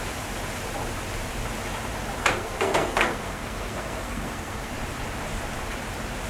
Rain3 in Tallinn
Recording by my Neumann TLM102 inside room, near opened window
Weather, Rain, Wind